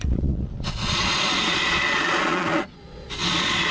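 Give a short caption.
Wood lathe turning a live oak top while a hand-held turning tool cuts it.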